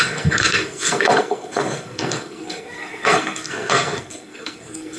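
Scattered small clicks and knocks of tools being handled on a workbench, with the sharpest two about three and four seconds in, as a multimeter is readied for a continuity test.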